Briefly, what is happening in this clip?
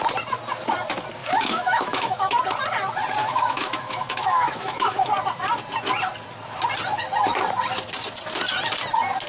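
Scattered sharp clicks and light clatter of a screwdriver, screws and thin sheet-metal housing as a small blower cooling fan is unscrewed and lifted out, over a continuous wavering background sound.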